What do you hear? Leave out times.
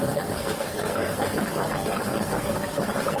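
Thick vegetable porridge bubbling faintly in a pot on a portable gas burner, with many small scattered pops.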